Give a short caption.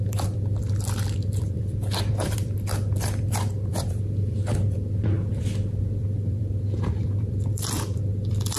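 Hands squeezing and kneading soft clay.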